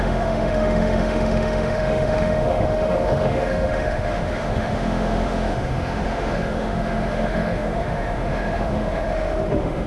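Side-by-side UTV driving steadily on a gravel road: an even engine and drivetrain drone over the low rumble of tyres on gravel.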